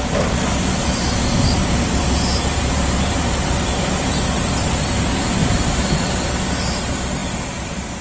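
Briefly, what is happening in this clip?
JR 381 series electric train (a KuRo 380 cab car with three Yakumo cars) running slowly past on the depot tracks.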